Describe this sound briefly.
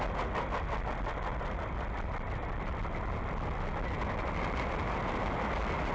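Freight train of covered hopper cars rolling past close by: a loud, steady rumble of steel wheels on rail, with stretches of rapid clicking as wheels pass over the rail joints.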